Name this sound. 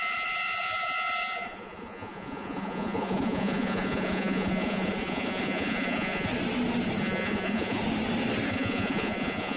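train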